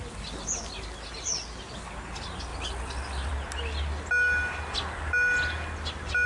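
Birds chirping, then about four seconds in a level-crossing warning bell starts ringing, struck about once a second, three times here, each strike ringing out with a clear, bell-like tone.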